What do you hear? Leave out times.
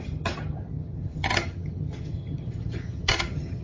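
Small metal instruments clinking: four short clinks.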